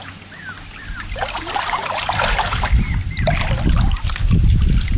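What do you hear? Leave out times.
Pool water splashing and lapping as a three-week-old puppy paddles through it.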